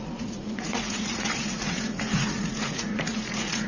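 A hand mixing thick, wet vermicelli-and-maida bonda batter in a plastic bowl: faint, irregular squishing and soft pats, with a light knock about a second in. A steady low hum runs underneath.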